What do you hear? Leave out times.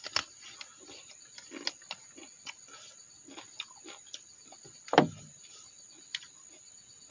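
Steady high-pitched chirring of insects, with close-up eating sounds over it: chewing, and hands clicking and rustling on banana leaves.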